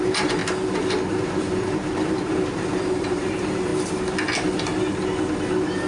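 Scroll-chuck key clicking and grating in a wood lathe's chuck as the jaws are tightened onto a wood blank: a few sharp metallic clicks near the start and another cluster past the middle, over a steady machine hum.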